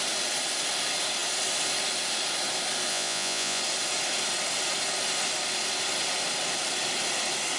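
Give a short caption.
Military jet engines running at ground idle: a steady, loud whine over a broad rushing noise.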